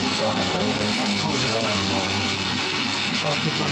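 Background chatter of other people's voices, with a steady low hum underneath.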